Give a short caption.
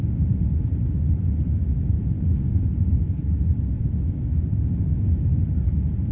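Steady low rumble of a jet airliner's engines and rushing air heard inside the cabin during the climb after takeoff, with a faint steady whine above it.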